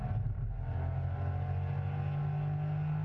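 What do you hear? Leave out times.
Race car engine at racing speed heard from inside the cockpit, its pitch climbing and falling as it is driven hard through the corners.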